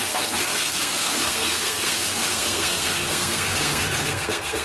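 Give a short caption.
Hand sanding of a painted wall with a sanding block, in rapid scratchy back-and-forth strokes, as surface preparation before repainting.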